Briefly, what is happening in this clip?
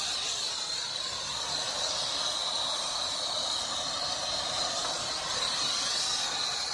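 Brazing torch flame hissing steadily while a copper refrigerant line is brazed onto a heat pump's service valve.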